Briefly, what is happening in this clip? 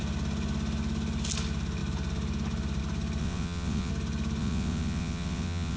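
Crane truck's engine running steadily at a low, even drone.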